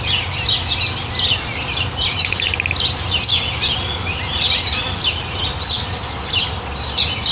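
Small birds chirping in quick, short, high notes throughout, with a brief buzzy rattling trill about two and a half seconds in, over a steady low hum of background noise.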